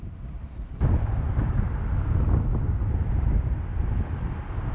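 Wind buffeting the microphone of a camera mounted on a moving bicycle, over the low rumble of city traffic. About a second in there is a click and the wind noise steps up suddenly and stays louder.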